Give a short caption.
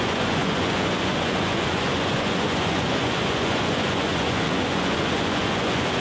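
Broad waterfall cascading over rock ledges into whitewater below: a steady, even rush of water that does not change.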